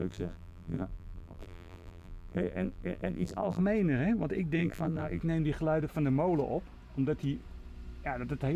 Celina is al eens in de molen geweest
Celina vertelt over de molen en geluiden bij haar school
Leiden, The Netherlands, 10 September 2011, ~15:00